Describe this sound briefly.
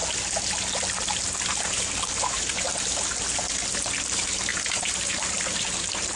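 Spring-fed fountain jet splashing into a stone-walled pond: a steady trickle with many small droplet splashes, which aerates the water.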